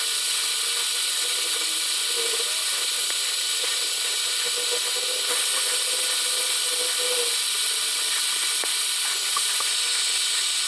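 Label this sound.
hot air gun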